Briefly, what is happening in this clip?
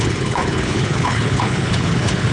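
A meat cleaver chopping roast pork on a thick round wooden chopping block.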